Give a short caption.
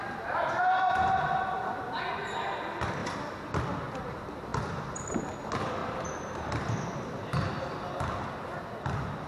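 Sounds of a basketball game in a large echoing gym.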